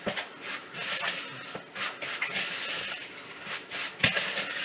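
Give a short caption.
Wooden spoon stirring and mashing egg yolks with sugar in a bowl: irregular scraping with frequent light knocks against the bowl.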